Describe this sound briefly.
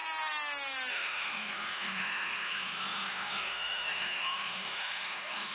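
Handheld rotary tool with a thin cut-off disc cutting black kydex sheath material.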